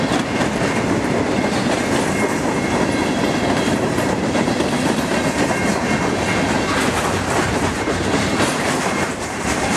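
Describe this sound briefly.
Freight cars of a Norfolk Southern train rolling past close by: a steady, loud rumble of steel wheels on rail, with a clickety-clack as the wheels cross rail joints.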